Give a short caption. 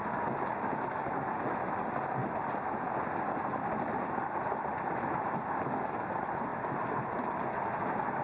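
Heavy hailstorm: large hailstones falling thick and steady, pelting cars, the ground and the veranda roof overhead.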